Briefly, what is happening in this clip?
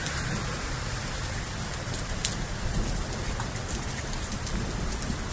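Steady hiss of noise like falling rain.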